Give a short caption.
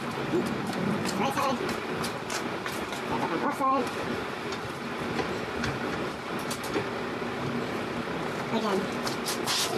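Scattered, irregular clicks and knocks of tools and parts during work under a car, over a steady background hiss.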